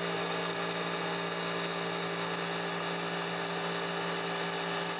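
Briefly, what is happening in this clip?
Manual milling machine rough-milling aluminium with a 10 mm three-flute carbide end mill at about 3000 rpm: a loud, steady cutting hum with a high whine over it. Its note shifts a few times as the cut changes.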